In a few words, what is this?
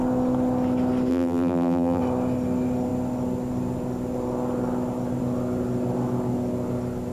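propeller engine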